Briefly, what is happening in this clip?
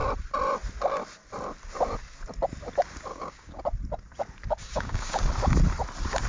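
A broody hen sitting on eggs clucks and growls as a hand reaches in under her, over rustling and crackling plastic sheeting.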